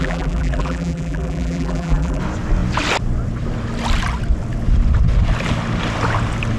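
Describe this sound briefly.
Small waves lapping and washing onto a sandy shore in short swooshes.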